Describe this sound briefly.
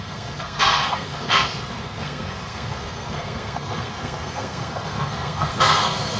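Chinese steam locomotive drawing nearer.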